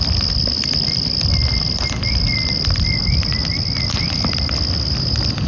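Insects trilling steadily at one high pitch, with scattered sharp crackles and pops from a burning brush pile; one louder pop about three and a half seconds in.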